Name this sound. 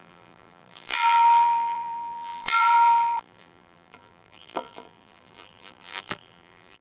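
hammer and drill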